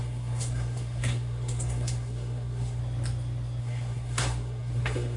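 Knife and fork cutting a roasted fish fillet in a lined baking tray: a few faint scattered clicks and scrapes, the clearest a little over four seconds in, over a steady low hum.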